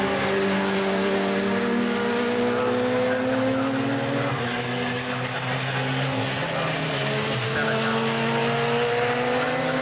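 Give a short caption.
Radical sports-prototype race cars running at racing speed, more than one engine heard at once.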